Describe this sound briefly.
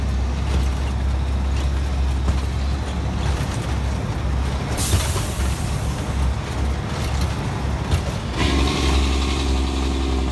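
Dump truck's Detroit Diesel 12.7-litre engine running steadily under way.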